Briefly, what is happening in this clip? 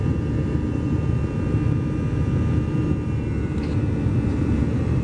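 Airbus A321's CFM56 turbofan engines at climb thrust, heard inside the cabin over the wing: a steady, loud rumble with a steady hum and several high whining tones above it.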